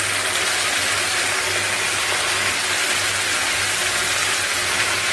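Tomato-and-khoya masala gravy sizzling steadily in ghee in a nonstick frying pan, a sign that the ghee has separated and the masala is frying in it. A low steady hum runs beneath.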